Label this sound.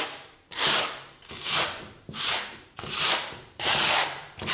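trowel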